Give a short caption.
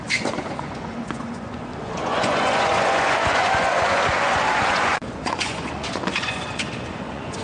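Tennis rally on a hard court.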